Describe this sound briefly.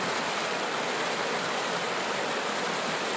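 Steaming hot spring water rushing and splashing down over rocks in a steady cascade.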